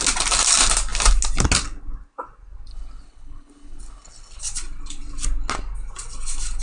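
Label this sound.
card pack wrapper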